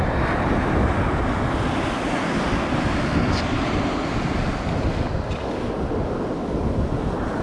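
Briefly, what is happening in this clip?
Wind buffeting the microphone over surf breaking and washing up a sand beach, a steady dense rush.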